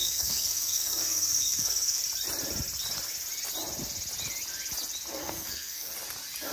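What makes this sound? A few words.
footsteps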